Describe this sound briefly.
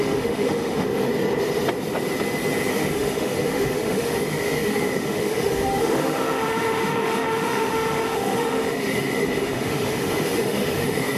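Ride-on scale railroad train pushing a wedge snow plow through snow and ice, a loud steady rush of noise that the ice on the rail and on the snow crust makes very noisy.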